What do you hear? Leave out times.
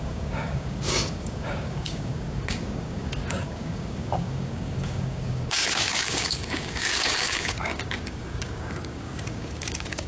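A hiker's footsteps on a trail in short runs, with rustling, separated by quieter pauses in which only a faint low hum remains.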